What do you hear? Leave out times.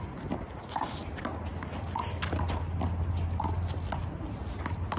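A one-wall handball rally.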